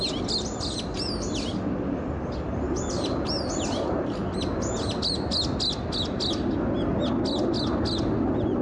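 A small songbird calling in bursts of bright, high chirps, several quick notes at a time with pauses between. A low steady rumble runs underneath and grows louder near the end.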